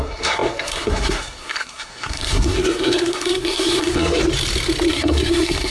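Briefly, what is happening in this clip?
Cyclocross bike ridden along a dirt forest trail: tyre rumble and rattling over the ground with a steady hum.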